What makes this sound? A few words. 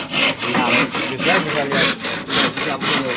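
handsaw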